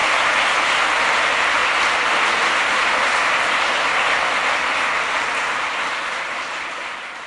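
A large crowd applauding steadily with dense, even clapping that fades out over the last two seconds.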